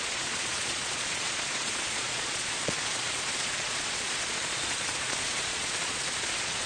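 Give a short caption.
Steady rain: an even hiss with a few sharper drop impacts now and then.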